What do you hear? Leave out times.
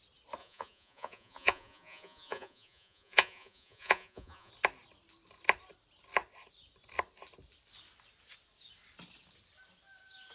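Kitchen knife chopping onion on a wooden cutting board: sharp, irregular knocks of the blade on the board in quick runs, with pauses between them.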